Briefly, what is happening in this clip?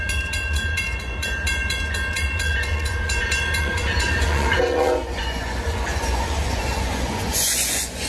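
A Metra commuter train's diesel locomotive passes at speed with a low engine drone.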